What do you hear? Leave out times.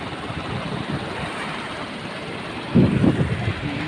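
Farm tractor's engine running under load as it hauls a fishing boat up the beach on a rope, mixed with steady surf.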